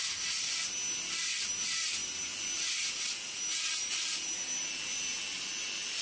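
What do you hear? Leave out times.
Handheld corded rotary tool running steadily with a small bit grinding into jackfruit-root wood.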